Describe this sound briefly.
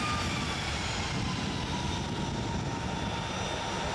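Airbus A321 jet engines running at low power as the airliner taxis along the runway: a steady rumble and hiss with a high engine whine on top.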